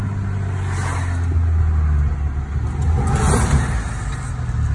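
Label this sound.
car exhaust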